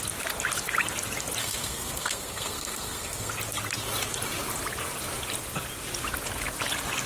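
Hands working through shallow muddy water, with small irregular splashes and trickling as the water is stirred and scooped.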